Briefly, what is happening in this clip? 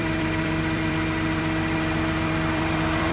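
A vehicle engine idling with a steady, even hum.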